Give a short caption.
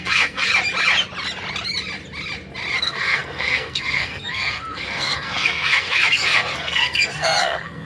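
Cockatoos squawking and chattering continuously, many short calls overlapping with no break, over a faint steady low hum.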